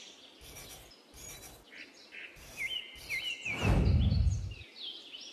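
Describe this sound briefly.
Small birds chirping and twittering throughout, with scattered light scrapes and a few sharp taps from hands working a miniature diorama: a tiny trowel scraping sand, and a small clay base being set down.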